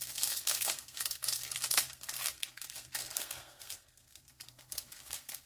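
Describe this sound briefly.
Packaging crinkling and rustling as it is handled, a run of irregular crackles.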